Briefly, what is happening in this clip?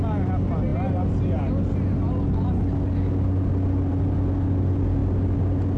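A jump plane's engine and propeller drone steadily and loudly inside the cabin.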